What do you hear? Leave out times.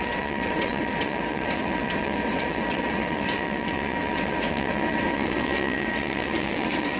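Old belt-driven flour mill powered by a stationary diesel engine, running steadily: a continuous mechanical din with a steady high whine and a stream of short irregular clicks from the belts, pulleys and grinder.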